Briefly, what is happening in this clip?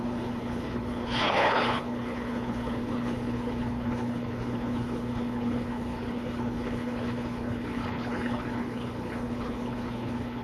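Sea lion breathing out hard through its nostrils at the surface.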